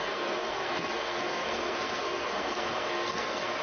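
Sharp knife slicing through frozen, water-soaked case foam in a few faint short strokes, under a steady hum and hiss.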